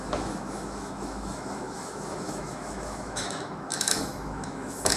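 Cloth rubbing across a whiteboard, wiping off marker writing, with a few short, louder scrapes near the end.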